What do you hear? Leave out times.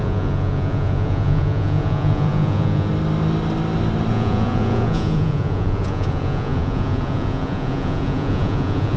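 Suzuki Cappuccino's turbocharged three-cylinder engine heard from inside the cabin, pulling under full acceleration along a straight with its pitch climbing.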